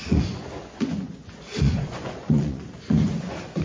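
Bare feet stamping and landing on a hardwood floor as two karateka turn and kick, about six dull thuds spaced roughly evenly, under a second apart.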